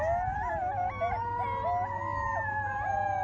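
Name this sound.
wolf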